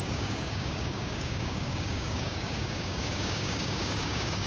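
Hurricane wind and rain making a steady rushing noise, the hiss growing stronger about three seconds in.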